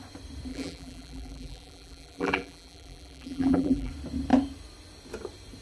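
Goat trotters dropped one at a time into an aluminium pressure cooker, knocking against the pot and each other as they settle into the thick spice paste: five or six separate clunks a second or so apart.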